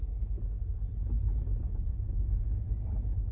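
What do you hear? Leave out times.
Low, steady rumble of a car on the move, heard from inside the cabin.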